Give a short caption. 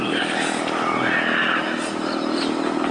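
An engine running steadily, heard as a low, even hum.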